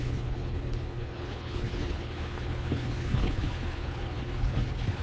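Infiniti G37's 3.7-litre V6 engine running steadily at idle with a deep, even rumble.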